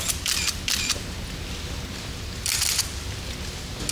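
Quick bursts of camera shutter clicks, a few rapid frames at a time, over a low steady rumble. Three bursts come within the first second and another near the end.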